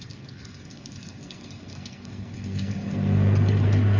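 Rain pattering with scattered drop ticks, then a car driving past on the wet road: its engine hum and tyre hiss swell from about halfway in and are loudest near the end.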